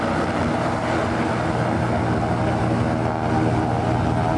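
Piston engine and propeller of a single-engine aerobatic monoplane running steadily at low power while taxiing.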